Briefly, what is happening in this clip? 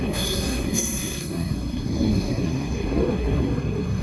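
Deutsche Bahn ICE 1 high-speed train running out of the station, a loud rumble with several high wheel squeals.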